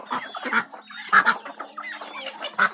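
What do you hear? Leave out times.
A flock of domestic chickens clucking and calling continually while pecking at food.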